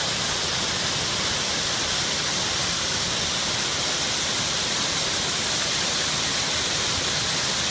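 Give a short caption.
A waterfall's steady rush of falling water, even and unbroken.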